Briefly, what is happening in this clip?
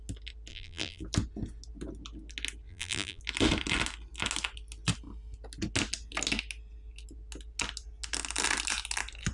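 Adhesive pull tabs under a smartphone battery being pulled and peeled free: scattered small clicks and crackles.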